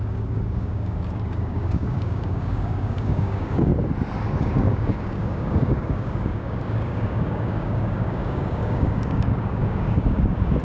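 A car engine idling steadily under wind buffeting the microphone; the gusts set in about three and a half seconds in and come and go.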